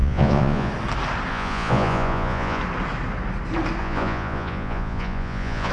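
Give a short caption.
Ice hockey play: skate blades scraping on the ice in swelling hisses, with a few sharp clacks of sticks and puck.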